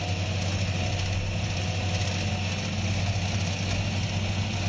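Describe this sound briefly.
John Deere 8420 tractor's chip-tuned six-cylinder diesel running steadily under way on the road, a deep, even drone.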